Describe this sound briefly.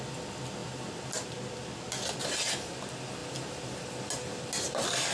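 A steel spoon stirring thick fruit custard in a steel pot, clinking and scraping against the metal.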